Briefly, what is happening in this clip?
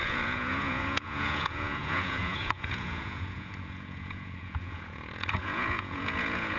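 Motocross bike engine heard from a camera mounted on the bike, its revs rising and falling over and over as the rider accelerates and shifts, with rushing noise and occasional knocks from the bumpy track.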